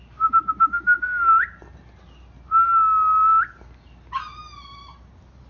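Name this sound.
whistling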